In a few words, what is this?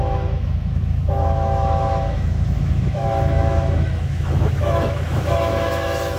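freight train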